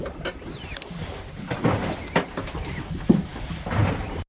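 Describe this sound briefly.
Wind and water noise on a small boat at sea, with irregular knocks and rustles from gloved hands working a slow-pitch jigging rod and reel.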